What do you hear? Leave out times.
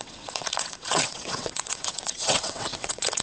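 Clear slime loaded with glitter, sequins and eyeshadow powder being kneaded and pulled apart by hand, making sticky pops and crackles.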